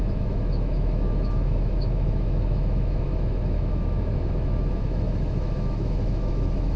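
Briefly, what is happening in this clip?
Truck engine running steadily, heard from inside the cab as a loud, even low rumble.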